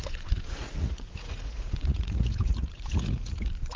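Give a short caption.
A bream splashing in a water-filled ice-fishing hole as it is grabbed and hauled out by hand, with crackling splashes throughout.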